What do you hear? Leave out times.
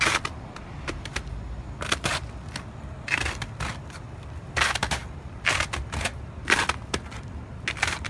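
Crunchy footsteps in snow: short, irregular crunches in bunches, over a steady low rumble.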